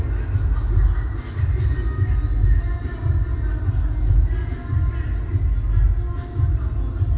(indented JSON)
{
  "title": "Zhongzheng Dist., Taipei City - Mix",
  "date": "2013-10-10 11:57:00",
  "description": "The sound of the nearby protest gatherings, Cries of protest, Birdsong, Binaural recordings, Sony PCM D50 + Soundman OKM II",
  "latitude": "25.04",
  "longitude": "121.52",
  "altitude": "17",
  "timezone": "Asia/Taipei"
}